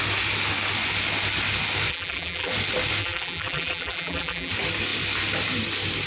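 Chopped onions, tomatoes and whole spices sizzling in hot oil in a kadhai with half a cup of water just poured in: a steady hiss. A few light clicks of a spatula stirring the mix come in the second half.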